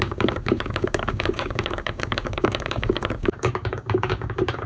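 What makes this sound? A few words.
mechanical keyboard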